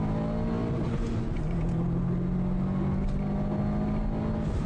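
Subaru Impreza WRX STI's turbocharged boxer engine pulling steadily, heard from inside the cabin over road rumble, its drone shifting in pitch about one and a half seconds in and again near the end.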